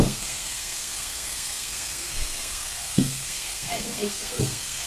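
Food frying in a pan, a steady sizzling hiss, with a few short knocks, the loudest just after the start.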